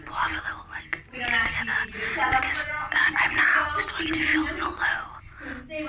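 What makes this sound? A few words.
whispering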